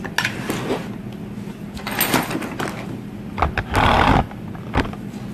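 Handling noises from a metal lock cylinder being taken in hand and moved about on a workbench: a few light clicks and rustles, with a louder half-second rustle about three and a half seconds in.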